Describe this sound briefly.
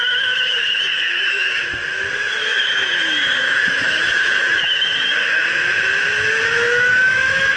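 Electric go-kart motor whining at full racing pace, its pitch rising and falling over and over with speed through the corners.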